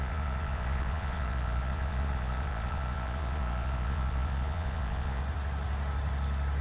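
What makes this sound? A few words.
grader engine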